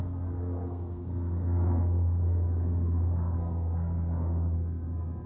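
A small aircraft flying overhead: a steady, low engine drone that swells slightly about one and a half seconds in.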